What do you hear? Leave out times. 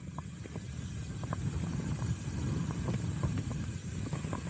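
Chromag Rootdown steel hardtail mountain bike descending a dirt singletrack: a steady rushing hiss of tyres and wind, with frequent knocks and rattles from the bike over bumps.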